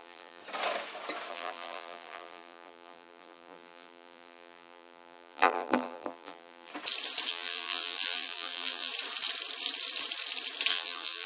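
Kitchen tap turned on about seven seconds in, water running steadily into an empty stainless steel sink. Just before, there are a couple of sharp knocks.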